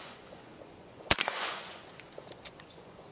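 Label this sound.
rifle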